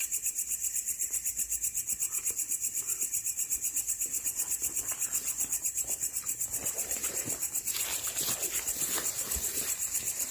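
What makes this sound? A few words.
insect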